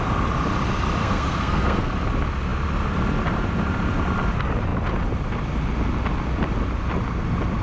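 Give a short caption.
Honda Clubman single-cylinder motorcycle running steadily while being ridden.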